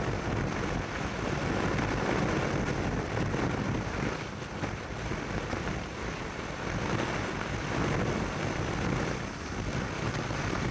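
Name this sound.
wind noise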